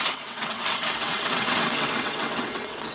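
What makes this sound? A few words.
mitre saw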